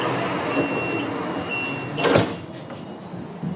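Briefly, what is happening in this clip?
Siemens Combino NF8 tram at a stop.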